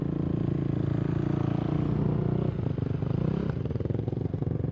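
Quad ATV engine running nearby at a low, steady idle. About three seconds in, its note dips and comes back up.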